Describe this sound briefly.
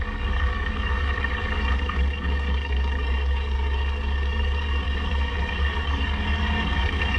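Motorcycle engine running steadily on the move, under a heavy low rumble of wind on a bike-mounted microphone.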